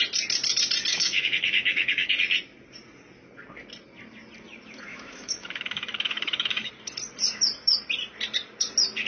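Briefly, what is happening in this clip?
Black-browed reed warbler singing.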